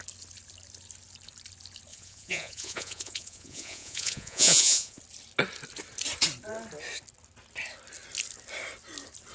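Water running from an outdoor spigot and dripping and splashing onto the ground, with a man's short pained groans and gasps. A loud sharp hiss comes about halfway through.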